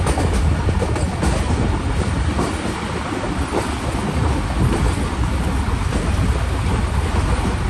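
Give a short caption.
Passenger train coaches running at speed, wheels clicking over rail joints above a steady rumble of running noise.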